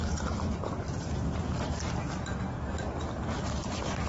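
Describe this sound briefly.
A cocker spaniel licking and chewing at the bottom of a small ceramic bowl, with faint, irregular clicks of tongue and teeth against the bowl.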